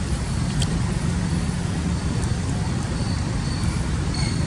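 Steady low background rumble, like distant road traffic, with a faint thin high tone coming and going.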